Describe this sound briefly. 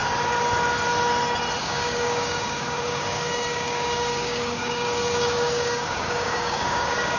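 CNC router spindles cutting a stair stringer from sheet board with the dust extraction running: a steady rush of machining and airflow noise with a steady whine over it.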